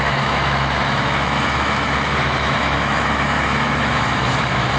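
Belarus tractor diesel engines running flat out under heavy load, a steady unbroken drone, as they strain to haul a laden sugarcane trolley stuck in soft ground.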